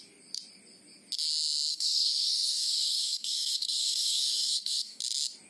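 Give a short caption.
Green cicada screaming while held between the fingers, a loud, shrill, buzzing call.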